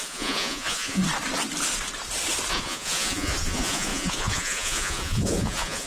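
Footsteps and rustling through forest undergrowth of ferns and shrubs, with a low rumble building to the loudest point about five and a half seconds in, then cutting off suddenly.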